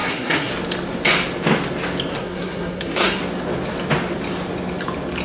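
Eating sounds: chewing, with irregular wet mouth clicks and lip smacks, about eight over the stretch, over a faint steady low hum.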